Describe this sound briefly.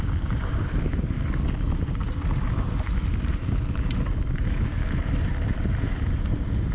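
Wind rushing over a chest-mounted action camera's microphone during a fast mountain bike descent, over steady tyre noise on the dirt trail, with a few faint clicks and rattles from the bike.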